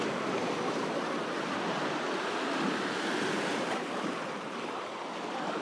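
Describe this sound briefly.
Small waves breaking and washing up over a sandy shore, a steady surf.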